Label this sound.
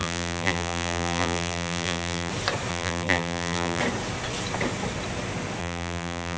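glassware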